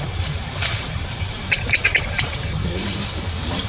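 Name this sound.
monkey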